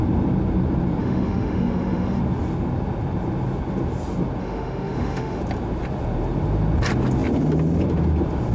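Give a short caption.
Car engine and road noise heard from inside the moving car.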